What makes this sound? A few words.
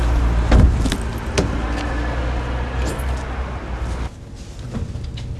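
car door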